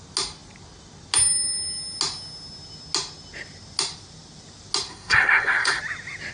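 Steady ticking, just under one sharp tick a second, several ticks with a short bell-like ring after them. About three-quarters of the way through comes a brief warbling, wavering sound.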